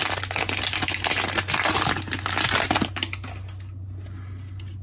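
Plastic cello wrapper of a Donruss soccer trading-card value pack crinkling and tearing as it is peeled open by hand. The crinkling stops about three seconds in.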